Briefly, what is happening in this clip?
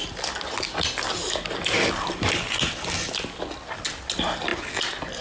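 Close-miked mouth sounds of eating: wet chewing and irregular lip smacks and clicks as rice and chicken curry are eaten by hand.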